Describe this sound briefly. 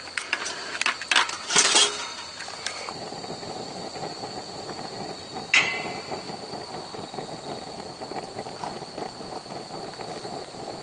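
Insects trilling with a steady, high, unbroken tone.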